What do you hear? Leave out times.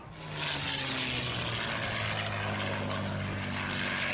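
P-51D Mustang's Packard Merlin V-12 engine and propeller in a low flyby.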